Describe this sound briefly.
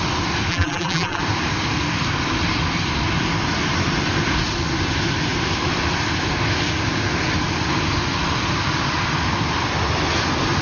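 Jet airliner engines running close by at idle.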